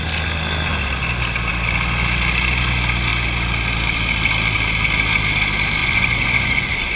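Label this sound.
engine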